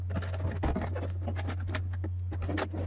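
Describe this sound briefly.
Small screws being driven by hand into a plastic RC truck body, with irregular clicks, ticks and scrapes of the driver tip, screws and plastic parts. A steady low hum runs underneath.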